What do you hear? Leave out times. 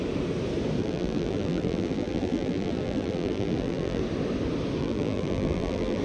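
Steady deep rush of river water pouring over a low-head dam and churning in the whitewater below it.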